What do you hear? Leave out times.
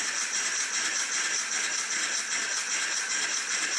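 Small Cretors "D" style horizontal steam engine running fast and steadily: a continuous hiss with a rapid, even chuffing from the cylinder's exhaust.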